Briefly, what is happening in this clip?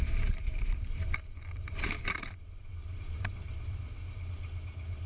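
Engine of a small yellow site dumper running steadily with a low drone and a faint high whine.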